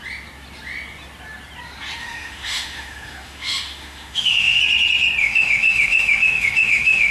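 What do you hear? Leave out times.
Birds calling: a few faint chirps.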